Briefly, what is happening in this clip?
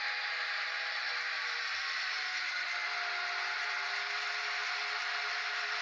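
Sound-equipped N scale Broadway Limited Imports diesel locomotives running.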